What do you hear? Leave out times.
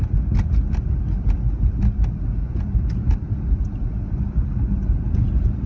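Moving car heard from inside its cabin: a steady low rumble of road and engine noise, with scattered light clicks.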